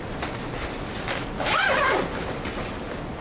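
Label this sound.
zipper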